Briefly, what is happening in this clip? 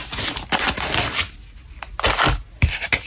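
Thin white wrapping paper and a plastic sleeve rustling and crinkling in short bursts as an item is pulled out of its packaging.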